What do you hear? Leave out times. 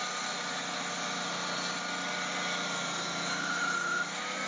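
Sawmill running.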